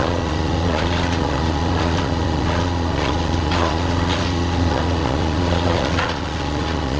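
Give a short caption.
Avant CH100 hydraulic wood chipper running off an Avant 635 compact loader's diesel engine, a steady hum throughout, with short bursts of chipping noise several times as branches are fed in and cut.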